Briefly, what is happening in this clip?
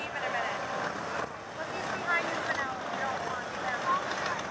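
Several touring motorcycles riding slowly past, their engines running at low speed under a steady mix of crowd voices.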